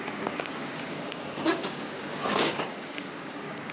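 Steady running noise inside a moving double-deck train carriage, with a few knocks and clunks from a reversible seat back being swung over to face the other way. The two loudest clunks come a little under halfway and a little past halfway through.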